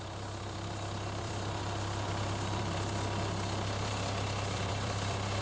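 Hydraulic portable sawmill's engine running steadily at low throttle, its blade spinning, as the hydraulic head is raised; the sound grows gradually louder, and a faint steady whine fades out about three and a half seconds in.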